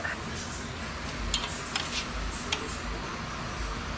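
A few light metallic clinks of steel tools against an engine-block stud, over a steady low shop background noise.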